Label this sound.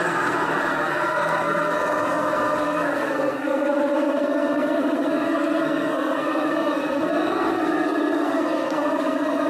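RC tank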